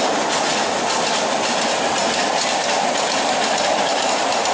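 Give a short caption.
Ride-on miniature railway train rolling along its track, its wheels clicking steadily over the rails.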